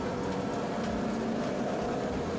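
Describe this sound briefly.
BMW E30 325i's 2.5-litre inline-six engine heard from inside the cabin, pulling at track pace.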